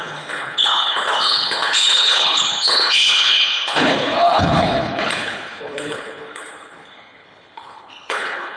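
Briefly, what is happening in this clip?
Table tennis rallies: the plastic ball clicking off the table and the rubber bats in quick exchanges, each hit ringing briefly in the hall. The rallies are separated by short pauses between points.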